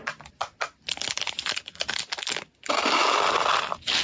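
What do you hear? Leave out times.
Hard, dry hamster snacks (cereal rings and dried stick-shaped pieces) spooned into a glass jug on a kitchen scale, clattering and clinking against the glass in repeated bursts with short pauses between.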